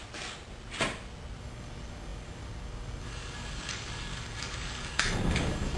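A lighter wand clicks about a second in over a steady hiss. Just after five seconds the propane jets along the Rubens tube catch with a sudden rush of noise, and the flames burn on.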